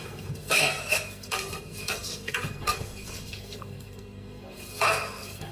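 A hand mixing masala-coated sardines in a stainless steel bowl. Sharp metallic clinks and knocks ring against the bowl, loudest about half a second in and again near the end, with smaller knocks in between.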